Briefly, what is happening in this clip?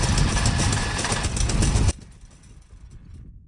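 Riding lawn mower's engine running.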